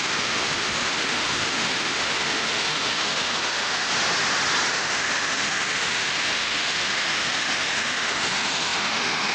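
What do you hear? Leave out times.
Steady, loud noise of a stone-crushing plant running, with crushed stone pouring off a chute and riding along conveyor belts.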